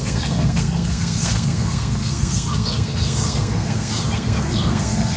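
Puppies whining in short, repeated cries over a steady low rumble.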